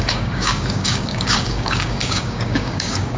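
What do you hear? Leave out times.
A person chewing a mouthful of crispy battered fried squid ring, with many quick, irregular crunches of the fried coating close to the microphone.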